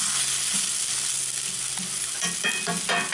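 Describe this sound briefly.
Cream sauce with spinach sizzling and bubbling in a cast-iron skillet as a wooden spatula stirs it, the hiss slowly fading.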